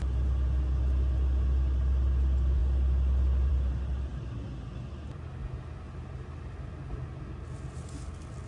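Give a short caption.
Low, steady rumble inside the passenger car of a KTR 8000 series diesel train.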